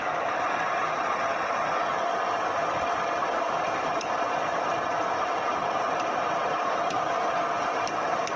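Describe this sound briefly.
Homemade banana-stem grinding machine, built from a band saw and driven by an electric motor through a V-belt and pulley, running steadily with a dense rattle.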